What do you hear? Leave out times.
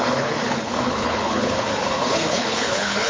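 Competition car engines revving hard, the engine note climbing in pitch again and again as the cars accelerate through the gears.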